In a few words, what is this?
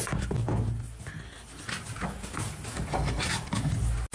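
drill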